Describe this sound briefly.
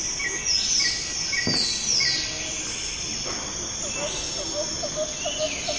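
Wild birds and insects calling together.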